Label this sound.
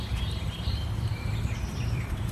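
ambience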